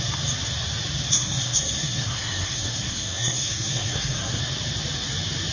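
A few short, high-pitched squeaks, three of them clear, over a steady outdoor hiss and low hum.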